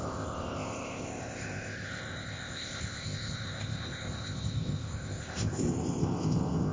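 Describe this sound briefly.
Small backpacking gas canister stove burning steadily under a pot, a continuous even rushing noise, with wind rumbling on the microphone.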